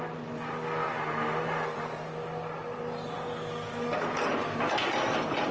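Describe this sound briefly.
Long-reach excavator's diesel engine running steadily.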